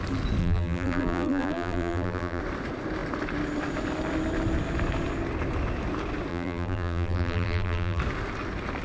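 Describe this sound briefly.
Riding a Dualtron Thunder electric scooter: wind buffeting the helmet-mounted microphone and tyre rumble over the path, with the motors' whine gliding up in pitch several times as it accelerates.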